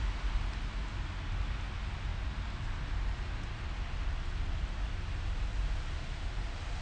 all the mornings of the ... - aug 26 2013 monday 07:18
Maribor, Slovenia